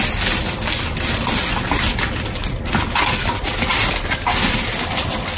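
Thin plastic packaging bag crinkling and rustling in the hands as it is worked open, in irregular crackles.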